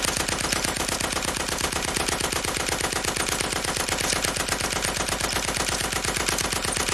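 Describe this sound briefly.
Heavy machine gun firing one long, unbroken stream of rapid shots.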